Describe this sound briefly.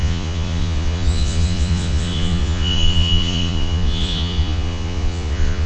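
Street ambience.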